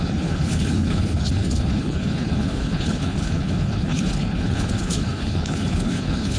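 Steady low outdoor rumble with a few faint, short high ticks scattered through it.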